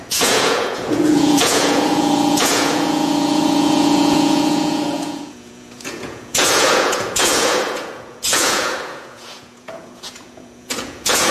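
Pneumatic 16-penny nail gun firing nails into pine framing: two quick groups of three sharp shots in the second half, three nails per joint. Before them, a steady motor hum lasts about four seconds.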